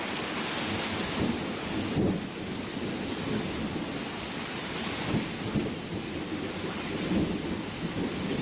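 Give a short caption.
Heavy rain pouring down in a steady hiss, with a few low rumbles of thunder.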